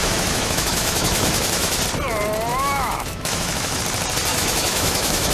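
Dubbed rapid automatic gunfire, a steady rattle of shots. About two seconds in it stops for roughly a second while a wavering, voice-like cry sounds, then the firing resumes.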